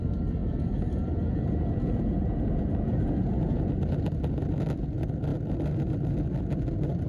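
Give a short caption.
Jet airliner taxiing, heard from inside the cabin beside the wing-mounted engine: a steady low engine rumble and cabin noise.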